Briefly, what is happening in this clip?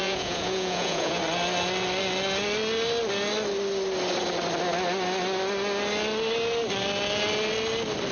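Onboard sound of a TM K9C 125cc two-stroke shifter kart engine at full racing pace. Its engine note rises and falls throughout, climbing under acceleration and dropping for braking and gear changes through the corners.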